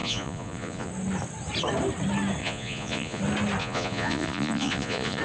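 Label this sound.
dove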